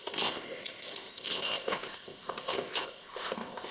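Socket wrench tightening the centre nut of an Electrolux LTE 12 washing machine's plastic drive pulley: irregular metallic clicks and clinks, with two short runs of faster clicking.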